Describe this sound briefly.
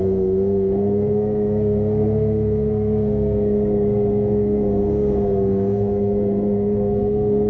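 Vehicle engine running steadily at cruising speed, heard close up as from on board.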